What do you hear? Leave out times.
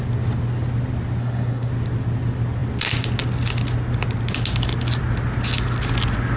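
The dried, hardened shell of a small clay figure cracking and crumbling as fingers squeeze and snap it, a run of sharp crisp cracks and crinkles.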